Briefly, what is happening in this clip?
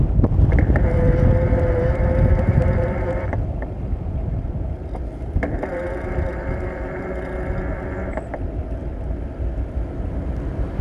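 Wind rumbling on the microphone of a camera on a moving bicycle.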